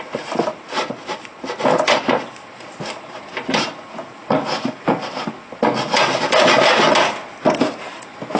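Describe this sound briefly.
Butter being rubbed by hand into the cavities of metal cookie-mold trays: irregular rubbing and scraping strokes, with occasional sharp knocks against the trays.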